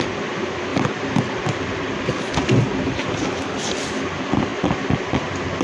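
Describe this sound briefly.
Fingers tapping and handling a cardboard craft-kit box: many irregular light taps and clicks over a steady background hum.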